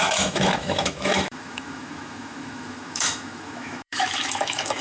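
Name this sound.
coffee grinder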